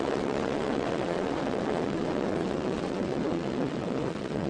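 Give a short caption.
Kawasaki ZX-10R inline-four sport-bike engine under way at riding speed, heard under loud rushing wind.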